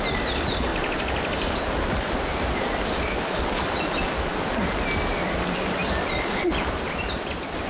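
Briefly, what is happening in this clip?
Steady hiss of rain falling on the river, with birds chirping now and then.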